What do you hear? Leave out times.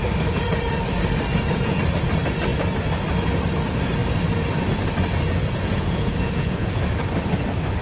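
CSX freight train of covered hopper cars rolling steadily past at close range, wheels running on the rails with a continuous low rumble and steady tones above it.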